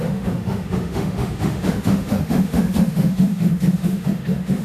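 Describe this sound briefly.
Ty2 steam locomotive hauling a rake of heritage coaches slowly past at shunting speed. The wheels rumble steadily on the rails.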